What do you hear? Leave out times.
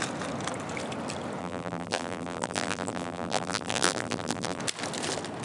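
Steady rush of river current, with many scattered sharp plastic clicks and rattles as a clear plastic tackle box of jig heads is opened and picked through and a plastic lure pack is handled.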